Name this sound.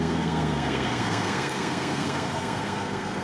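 car engine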